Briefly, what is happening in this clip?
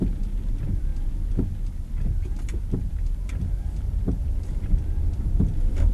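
Low, steady road and engine rumble heard from inside a moving car.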